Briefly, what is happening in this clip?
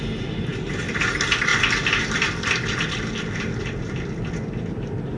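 Car driving at night heard from inside the cabin: a steady low road-and-engine rumble.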